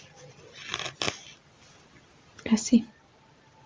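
Red yarn pulled through crocheted stitches with a yarn needle, a short scratchy draw about a second in, against near silence. A brief soft voice sound near the end.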